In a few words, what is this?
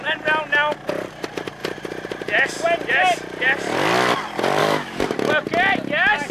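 motorcycle engine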